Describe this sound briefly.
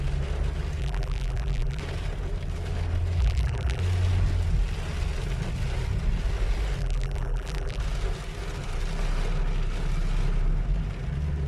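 Heavy rain hissing on a car's windshield, heard from inside the moving car over the low, steady rumble of the car driving on a wet road.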